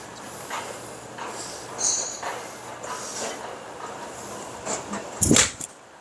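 An iron club strikes a golf ball off a range mat about five and a half seconds in, a single sharp crack and the loudest sound. Around it is a steady background hum with a few fainter clicks.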